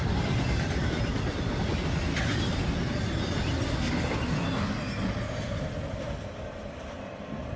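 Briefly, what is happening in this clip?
BNSF double-stack intermodal freight train's well cars rolling past.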